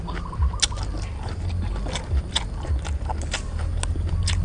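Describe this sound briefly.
Wet mouth sounds of boiled octopus being chewed, with scattered sharp sticky clicks and smacks as more octopus is pulled apart by hand.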